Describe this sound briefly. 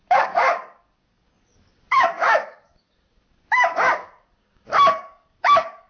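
Border collie barking over and over.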